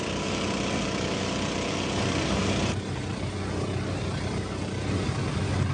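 Long-tail boat engine running steadily under way, a low, even motor hum with hiss over it; the hiss thins a little about two and a half seconds in.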